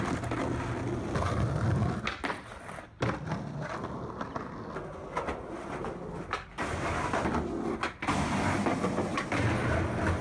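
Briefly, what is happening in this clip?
Skateboard wheels rolling over pavement, with sharp pops and board slaps from tricks being attempted and landed. The sound breaks off and restarts several times, as one take follows another.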